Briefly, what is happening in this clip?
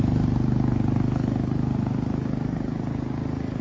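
Motor-vehicle engines running on a road with traffic noise, heard from a moving vehicle.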